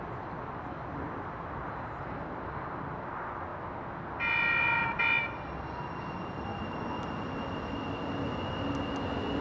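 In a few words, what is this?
light rail train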